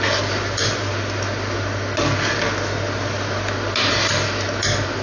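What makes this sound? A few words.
ladle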